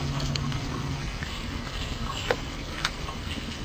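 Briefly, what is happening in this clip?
Mountain stream flowing and trickling steadily.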